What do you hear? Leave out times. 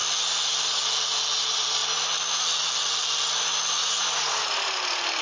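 Electric angle grinder with an abrasive wheel grinding the riveted steel planet-pin heads flush on a Powerglide planetary carrier: a steady motor whine over grinding noise.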